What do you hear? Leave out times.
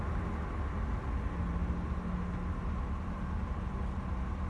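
Engine of a parked Chevrolet police SUV idling with a steady low rumble.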